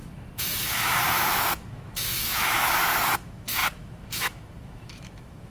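Airbrush spraying paint onto a lure in bursts: three spells of about a second each, then two short puffs about three and a half seconds in.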